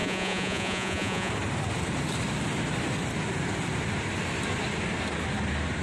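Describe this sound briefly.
Steady road traffic noise: vehicles running past on a wet road, with a low engine rumble.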